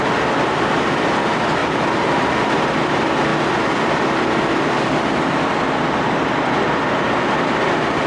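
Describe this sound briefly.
Cabin noise inside a Volvo B10BLE single-deck bus on the move, its rear-mounted six-cylinder diesel and the road and tyre noise making a loud, steady drone with a few faint whining tones.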